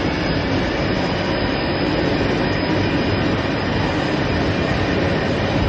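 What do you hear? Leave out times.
Steady, unbroken din of automated belt grinding and polishing machines running in robot cells, the machines working door-handle workpieces.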